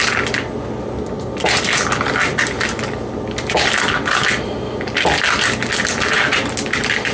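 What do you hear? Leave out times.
Foil cream-cheese wrapper crinkling in short irregular bursts, with small knife clicks, as the block is sliced on the foil and the wrapper is handled.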